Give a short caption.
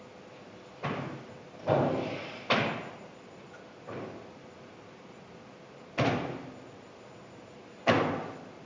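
A series of sharp thuds or bangs at irregular intervals, about seven in all, each ringing out briefly in a hard-walled room.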